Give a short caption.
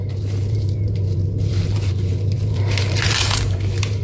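A celery stalk and its leafy top being snapped and torn apart by hand.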